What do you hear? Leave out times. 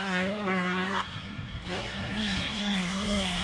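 Husqvarna TC125's single-cylinder 125cc two-stroke engine ridden hard around a motocross track, its pitch rising and falling with throttle and gear changes. The sound jumps abruptly several times as it cuts from one pass to another.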